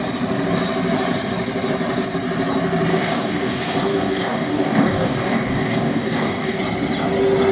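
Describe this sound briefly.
LNER A4 steam locomotive hauling a train of coaches slowly past, wheels rolling on the rails and steam hissing. A thin high squeal comes and goes.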